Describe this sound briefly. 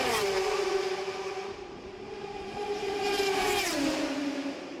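Race cars passing at full speed one after another, the first a red Ferrari GT car.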